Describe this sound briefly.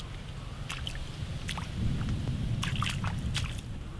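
Bare feet wading through a shallow muddy puddle in a garden furrow, squelching and sloshing in the water.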